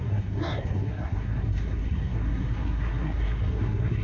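Steady low rumble of a slow-moving pickup truck's engine under scattered chatter from the parade crowd.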